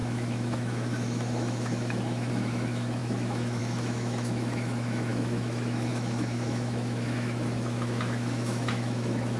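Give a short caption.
Aquarium filter pump running: a steady low hum with water trickling and bubbling, and a few faint clicks here and there.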